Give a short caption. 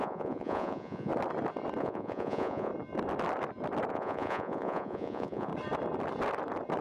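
Church bells rung rapidly in a continuous clangour of strikes.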